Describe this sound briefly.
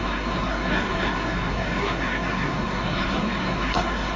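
A single sharp crack of a cricket bat hitting the ball.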